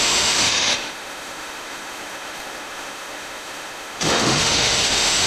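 Electrical arcing at high-voltage substation insulators in the rain: a loud sizzling hiss that cuts off about half a second in and returns about three and a half seconds in for a second and a half, over a steady hiss of rain. Near the end it cuts to a steady low electrical hum.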